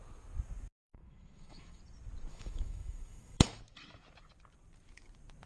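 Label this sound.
shotgun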